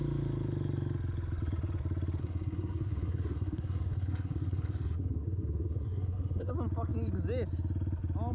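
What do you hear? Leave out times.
Honda CRF150F's single-cylinder four-stroke engine idling steadily.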